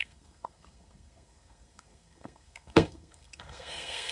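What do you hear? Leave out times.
Close-miked mouth sounds of a person eating.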